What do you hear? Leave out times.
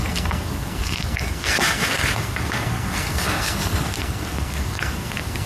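Border Terrier puppy chewing and tugging at a shoelace close up: many small, irregular clicks and rustles of teeth on the lace.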